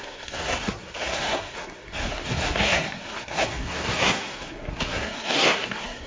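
Footsteps crunching through dry fallen leaves on rocky ground, in a steady rhythm of a step every half second or so.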